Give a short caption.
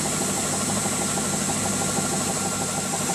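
Stationary belt sander running steadily while a small wooden piece is held against the moving belt and sanded to shape, with a constant high hiss over the motor's hum.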